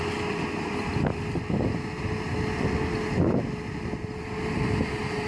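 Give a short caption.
Diesel engine of a heavily loaded truck running as it crawls over a rough dirt track, with a steady whine over the rumble and wind buffeting the microphone.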